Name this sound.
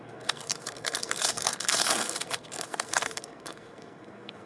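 pack wrapper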